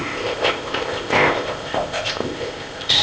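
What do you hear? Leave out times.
A person chewing food with the mouth, giving a run of about a dozen sharp clicks and smacks at irregular intervals, two of them louder than the rest.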